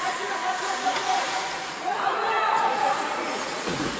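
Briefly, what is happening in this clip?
Ice hockey game in an indoor rink: indistinct shouting and voices of players and spectators, with sharp knocks of puck and sticks against the boards.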